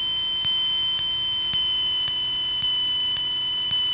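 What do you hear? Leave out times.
Steady high-pitched electrical whine on the Cessna 152's headset intercom audio, slowly rising and falling in pitch.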